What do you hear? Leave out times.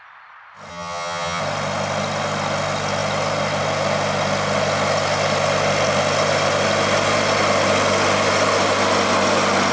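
Fendt 415 Vario TMS tractor's engine working under load close by as it pulls a reversible plough through the soil, a steady loud drone.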